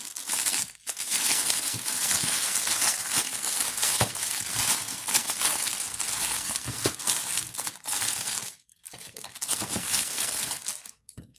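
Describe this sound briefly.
Plastic packaging crinkling and rustling as hands open a plastic mailer bag and unwrap a slicer set from its clear plastic bag.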